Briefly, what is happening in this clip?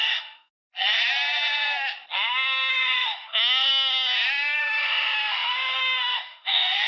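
Goats bleating over and over, one quavering cry right after another, loud and almost without pause, broken several times by sudden short silences.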